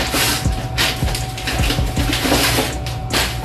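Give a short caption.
Clear plastic packaging crinkling and rustling in repeated bursts as a packaged costume is handled and pulled out of its bag.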